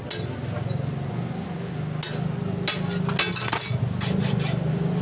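Metal spatula scraping and tapping on a flat steel griddle (tawa) while a burger is worked and lifted, a run of short scrapes and clicks with a longer scrape about three and a half seconds in. A steady low hum runs underneath.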